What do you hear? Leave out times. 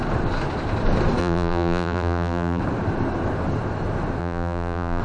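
City bus running along a street, heard from the driver's cab: steady engine and road noise, with a few light knocks and rattles from the cabin.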